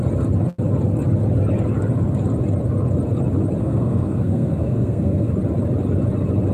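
Steady low road and engine rumble inside a moving pickup truck's cab. The sound cuts out for an instant about half a second in.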